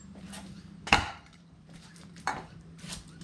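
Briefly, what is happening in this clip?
Irregular metallic clinks and knocks as a kayak motor-mount bracket and its metal tube are handled and fitted, over a low steady hum.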